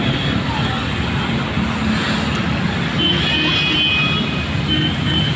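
Steady outdoor background rumble, with a few faint thin high tones about halfway through.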